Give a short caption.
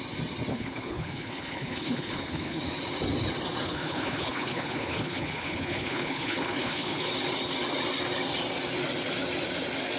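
Tracked rice combine harvester running steadily as it drives and cuts through a ripe paddy, its engine and machinery making a constant rumble.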